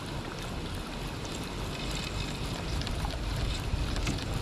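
Seaside ambience: wind rumbling on the microphone over a steady hiss of water in shallows, with a few faint light clicks near the end.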